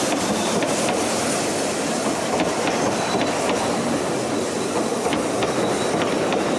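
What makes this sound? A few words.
steam train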